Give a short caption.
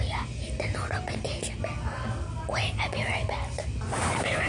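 A boy whispering close to the microphone, with small clicks and rustles from his hand on the phone.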